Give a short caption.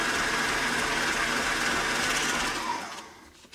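Electric stand mixer motor running steadily at speed, beating cheesecake batter of cream cheese, sugar and eggs in a stainless steel bowl.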